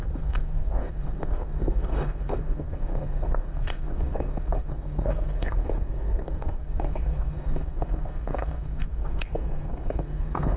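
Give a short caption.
A person biting and chewing soft chocolate crepe roll cake: a run of short, irregular chewing sounds over a steady low hum.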